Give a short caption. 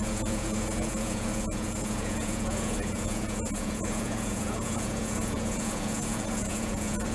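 Lobster boat's engine running steadily, with a constant hiss over it.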